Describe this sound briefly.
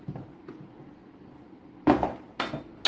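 Three sharp knocks and clinks of a metal spoon against containers on a wooden table.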